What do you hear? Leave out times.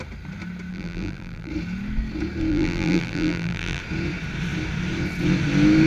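ATV engine revving hard under racing load, its pitch rising and falling again and again as the throttle is worked.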